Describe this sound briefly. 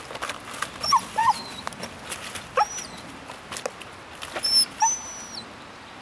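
German Shepherd puppy whimpering: short high whines, about five of them, some rising and some falling, as it stands stuck behind a fallen log it cannot climb over.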